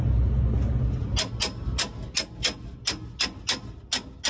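A hammer strikes the steel leaf spring pack of a truck's rear suspension, knocking the leaves apart. About eleven sharp, ringing metal-on-metal blows come at roughly three a second, starting nearly one and a half seconds in, after a steady low hum.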